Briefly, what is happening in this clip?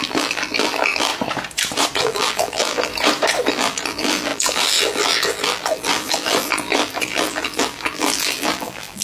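Close-up eating sounds: quick, wet chewing and mouth smacking.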